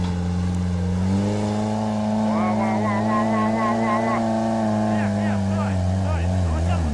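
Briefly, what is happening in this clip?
Off-road buggy's engine revving hard under load, its pitch dropping and climbing again several times as it tries to climb a steep loose-dirt slope, tyres digging in.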